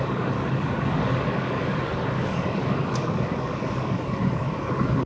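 Steady road and engine noise inside a moving car's cabin, a low hum under a hiss, with a brief dropout just after the start.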